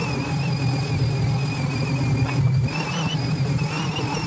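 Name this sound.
power sander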